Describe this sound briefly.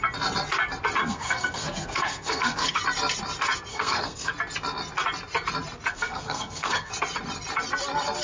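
A 12 hp single-cylinder stationary diesel engine running, with a dense, uneven clatter of metallic ticks and knocks.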